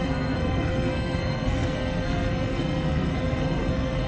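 Electric car with a manual gearbox cruising at about 40 mph in third gear, heard from inside: steady road and tyre noise with a faint steady whine, the motor held near 4,700 rpm under a light, even load of about 100 amps.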